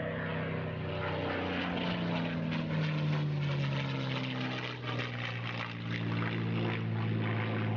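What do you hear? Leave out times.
Piston-engined propeller warbird flying past, its engine note dropping steadily in pitch as it passes.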